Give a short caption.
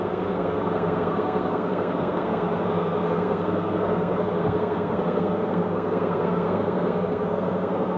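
Crawler bulldozer engine running steadily, a dull muffled drone with no highs, as on an old film soundtrack.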